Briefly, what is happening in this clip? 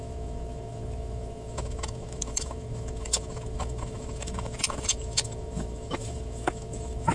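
Scattered light clicks and taps of a metal spatula against a glass cake stand and bowl while cream frosting is spread on a layer cake, over a faint steady hum.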